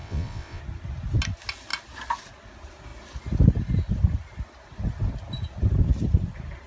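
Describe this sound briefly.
Wind buffeting the microphone in uneven gusts, with scattered sharp knocks and clinks of bricks being handled.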